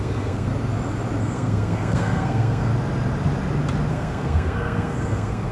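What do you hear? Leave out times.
Low, steady rumble of road traffic in a city street.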